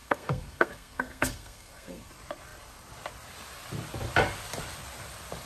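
Onion and tomato sizzling in a frying pan as chopped roasted aubergine is scraped in off a wooden board and stirred through, the utensil tapping and scraping against the pan. There are several sharp taps in the first second and a half and a louder knock a little past four seconds in.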